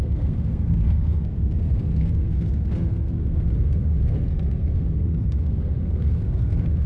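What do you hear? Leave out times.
Airbus A380 cabin noise while taxiing, heard from inside the upper-deck cabin: the steady low rumble of the Rolls-Royce Trent 900 engines at taxi power and the airliner rolling along the taxiway.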